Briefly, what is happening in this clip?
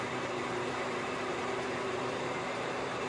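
Steady mechanical hum of running machinery, with several steady tones under a noise bed.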